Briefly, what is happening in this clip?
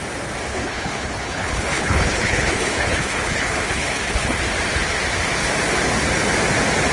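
Steady rush of small waves breaking on a sandy beach, mixed with wind.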